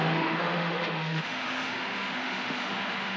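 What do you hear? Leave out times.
Land Rover engine running hard under acceleration, its pitch stepping down at gear changes and climbing again as it revs.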